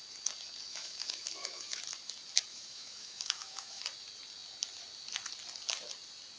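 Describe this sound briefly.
Baby rabbits nibbling a cauliflower leaf: faint, irregular crisp crunches and clicks of teeth biting and tearing the leaf. A faint steady high whine runs underneath.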